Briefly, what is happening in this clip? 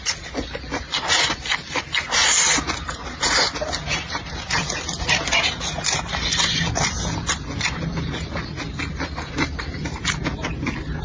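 Close-up eating sounds: wet chewing and lip-smacking of braised pork and rice noodles.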